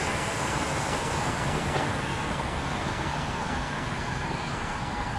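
Steady hiss of road traffic going by, even and unbroken, with a faint low hum under it.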